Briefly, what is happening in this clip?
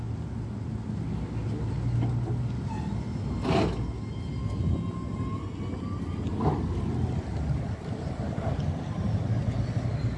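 Light-rail tram at a platform: a low steady hum under wind and street noise.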